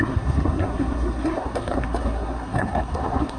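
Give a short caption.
Liquid glugging out of a spouted jug into the tank of a Holzfforma G660 chainsaw. The gurgle rises in pitch as the tank fills.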